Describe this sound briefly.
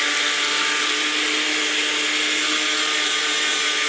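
Countertop blender grinding dry maisena biscuits into crumbs.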